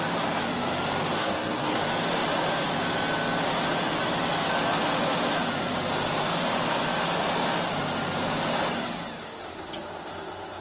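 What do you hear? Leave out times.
Diesel engine of a three-axle all-terrain mobile crane running loud and steady while the crane sits stuck in deep mud ruts.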